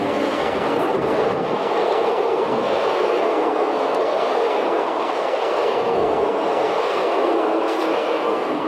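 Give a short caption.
SNCF BB 17000 electric locomotive and its VB2N double-deck coaches running past.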